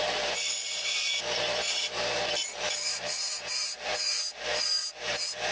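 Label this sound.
bench grinder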